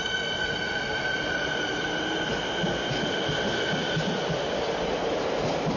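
Electric suburban passenger train pulling out of a station platform and gathering speed. A steady high whine fades out about four seconds in, while the rumble of the wheels on the rails builds.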